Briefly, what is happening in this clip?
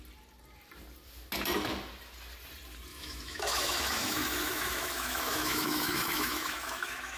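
Commercial toilet with a chrome manual flushometer valve flushing.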